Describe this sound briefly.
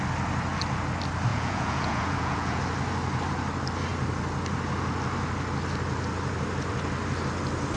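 Audi R8's V10 engine idling steadily, a low even hum.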